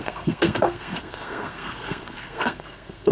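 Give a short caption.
A fingerboard knocking and clacking as it is popped, landed and ridden against a carpet and a miniature stair set: a string of sharp, separate knocks.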